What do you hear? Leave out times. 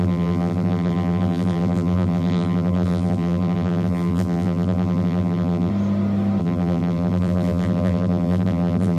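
A steady low hum with faint sustained tones above it, unchanging throughout, with a few faint brief rustles.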